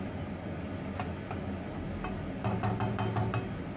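Metal cookware knocking: a quick run of about seven sharp knocks in under a second, about three-quarters of the way through, as a metal pot is handled over a wok.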